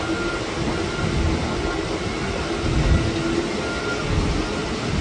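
Heavy vehicle engines running steadily, a low rumble from the forklift and truck at the loading area, with faint short beeps now and then.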